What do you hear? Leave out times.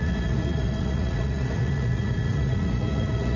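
Turbine tour helicopter heard from inside its cabin while taking off and climbing: a steady low rotor and engine drone with several steady high whining tones from the turbine.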